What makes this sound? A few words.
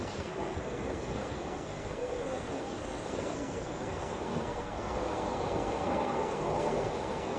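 truck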